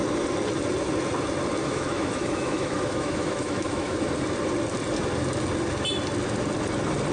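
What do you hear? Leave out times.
Steady roar of a street-stall wok burner.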